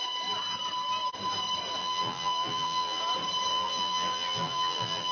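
A steam engine's whistle blowing one long, unbroken blast at a steady high pitch.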